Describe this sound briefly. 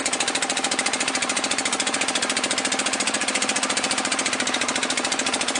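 Motor boat's engine running steadily at speed, with a regular firing pulse.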